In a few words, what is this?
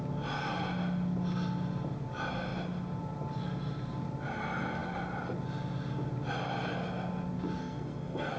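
breathing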